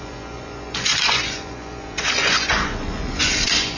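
Sheets of a multi-page paper document being handled and its pages turned, in three short rustling bursts about a second apart.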